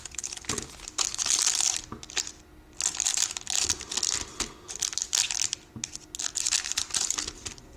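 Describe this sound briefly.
Foil wrappers of Panini Certified hockey card packs crinkling in quick, irregular bursts as the packs are cut open with scissors and handled.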